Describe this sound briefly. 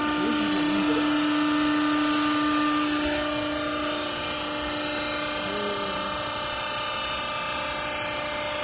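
Vertical hydraulic clothes baler's motor and pump running with a steady hum.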